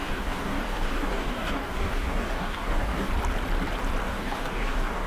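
Small mountain stream running over rocks, a steady rush of water.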